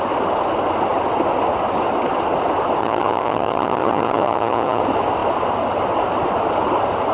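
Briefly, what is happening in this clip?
Shallow river rushing steadily over a rocky bed: a constant, even rush of water with no breaks.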